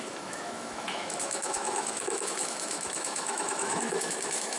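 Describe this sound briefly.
Endodontic handpiece driving a Reciproc nickel-titanium file back and forth in reciprocating motion, giving a rapid, regular clicking as the file shapes a curved canal in a resin block.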